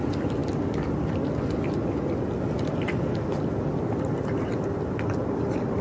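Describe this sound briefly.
Two cats chewing and licking wet food from a plastic tub, a stream of small wet smacking clicks, over a steady low background rumble.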